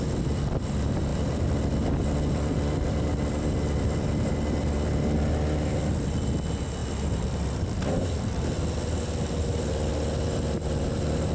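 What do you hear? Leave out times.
1980 Yamaha XS1100 SG's air-cooled inline-four engine running under way at a steady cruising speed. It is missing, a misfire that shows at constant part throttle and not when given plenty of gas.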